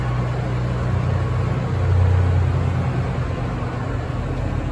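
A steady low engine drone running throughout, swelling a little about two seconds in.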